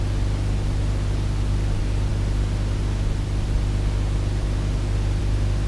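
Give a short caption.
Steady hiss with a low, even hum underneath and nothing else: the bare noise floor of an analogue video recording's silent title sequence.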